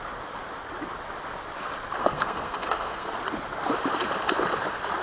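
Steady river water running past a drift boat, then from about one and a half seconds in, irregular splashing as a hooked coho salmon thrashes in the landing net at the surface.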